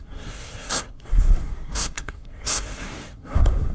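Aerosol can of Rust-Oleum Multicolor Textured spray paint giving short, light bursts, about four brief hisses of spray, with a couple of low bumps of handling in between.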